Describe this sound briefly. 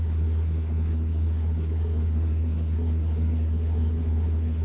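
Steady hum of a 2021 Toyota RAV4 Prime's heat pump running in EV mode with the cabin heater on high, heard inside the cabin.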